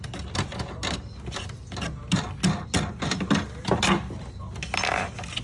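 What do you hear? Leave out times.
Irregular small clicks and taps of screws being spun out by hand from a cardboard panel fixed to a plastic bassinet base.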